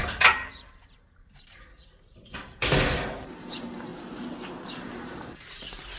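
A few sharp knocks, then a sudden loud bang about two and a half seconds in that dies away over about a second.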